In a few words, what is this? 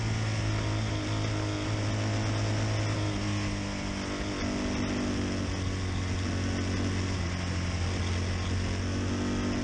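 motorcycle engine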